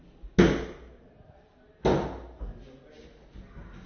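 Overhead lift-up flap door of a built-in wooden wardrobe knocking against the cabinet frame as it is swung: two sharp knocks, about half a second in and again about two seconds in, each dying away quickly.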